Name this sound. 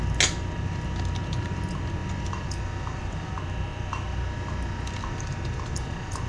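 ticking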